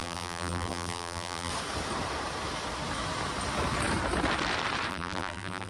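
Passenger train running on the track, heard from on board: a steady rumble of wheels on rails and wind noise. It grows louder about four seconds in, and short clicks follow near the end.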